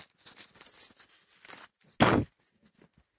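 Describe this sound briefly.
Rustling and crunching in snow and dry scrub, with handling noise rubbing the phone's microphone.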